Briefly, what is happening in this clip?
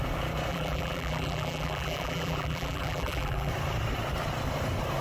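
Motorcycle engine running steadily at road speed, heard from a moving motorcycle.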